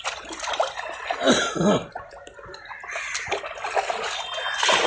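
Water splashing and sloshing around men wading in shallow pond water as they handle a drag net and a large carp, with a short cough-like vocal sound about one and a half seconds in and a louder splash near the end.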